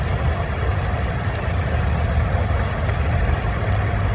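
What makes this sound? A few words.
vehicle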